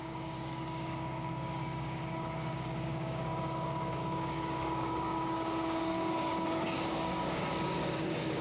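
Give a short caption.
Diesel freight locomotives pulling hard as they pass close by.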